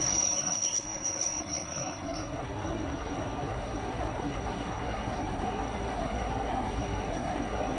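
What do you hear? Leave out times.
Class 47 diesel locomotive's Sulzer V12 engine running steadily as the locomotive creeps along the platform.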